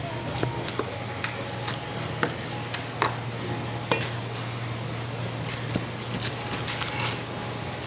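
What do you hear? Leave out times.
Irregular knocks and clatter of a knife and salmon pieces being handled on a cutting board, over a steady low hum.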